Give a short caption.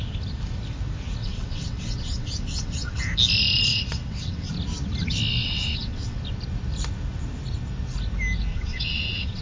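Small songbirds calling in a wetland: scattered high chirps and short buzzy trills.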